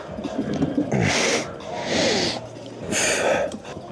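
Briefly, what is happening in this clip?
A man breathing hard and grunting with the effort of lying leg curl reps.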